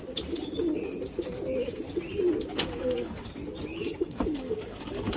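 A flock of Iraqi-breed domestic pigeons cooing over one another, a continuous wavering chorus of low coos, with a few sharp clicks here and there.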